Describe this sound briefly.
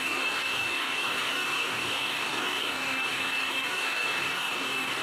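Electric food processor motor running at high speed, a steady whine over a rushing noise as it purées a thick chickpea and tahini paste.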